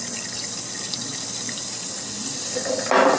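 Soda from a can of Sprite being poured into a pitcher over ice, a steady pouring hiss, with two sharp knocks near the end, just over half a second apart.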